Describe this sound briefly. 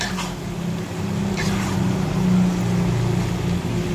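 Metal spatula stirring and tossing green beans and chicken in a sizzling nonstick wok, with scattered clacks and scrapes of the spatula against the pan over a steady low hum.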